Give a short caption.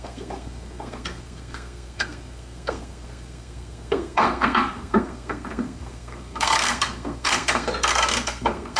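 Ratchet wrench with an extension and 10 mm socket clicking in short runs as the coolant tank's mounting bolts are loosened.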